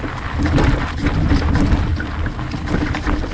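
Electric mountain bike rolling downhill over a dirt singletrack: continuous tyre rumble on the trail, with the bike rattling in irregular clicks and knocks over bumps, the loudest jolt about half a second in. Wind rumbles on the microphone underneath.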